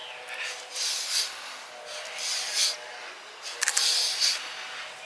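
A man breathing hard through his mouth in repeated sharp exhales, about once a second, while straining through weighted pull-up reps. About three and a half seconds in there is a short metallic clink, the loudest moment.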